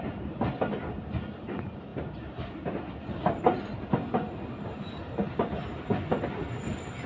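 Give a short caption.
Passenger coaches rolling slowly past as an express train pulls into a station, the wheels clacking irregularly over rail joints.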